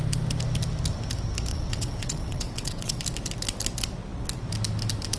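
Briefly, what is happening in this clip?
Small plastic parts of a toy bird figure clicking and scraping as fingers handle them and snap them together.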